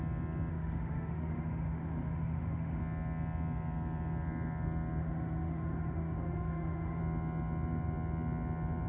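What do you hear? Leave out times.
Airbus airliner cabin noise in flight: a steady drone of jet engines and airflow. It carries several steady tones, a low hum being the loudest.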